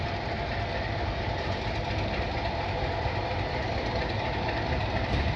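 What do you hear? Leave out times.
Train running: a steady, unbroken rumble with a low engine hum.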